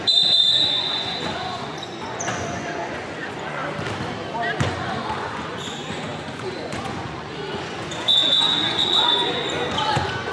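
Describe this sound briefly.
Busy gym ambience: many voices talking and calling in a large echoing hall, with basketballs bouncing on a hardwood court.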